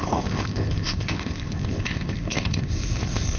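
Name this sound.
fishing reel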